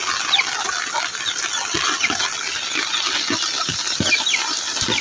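Chickens calling with short, high falling peeps and clucks over a steady hiss of rain, with a few soft thumps.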